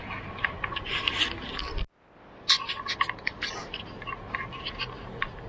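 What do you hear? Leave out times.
Scattered light clicks and scrapes from someone handling things in a room, over a steady low hum.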